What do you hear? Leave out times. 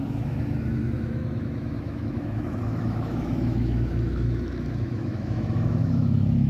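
Engines of vintage Bugatti cars driving past one after another.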